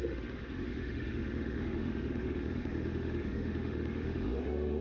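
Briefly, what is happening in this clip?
Motorcycle engine running while riding.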